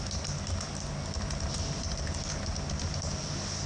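Typing on a computer keyboard: a run of light key clicks, with one sharper click about three seconds in.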